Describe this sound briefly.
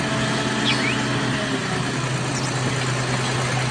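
Large mining haul dump trucks' diesel engines running with a steady low hum.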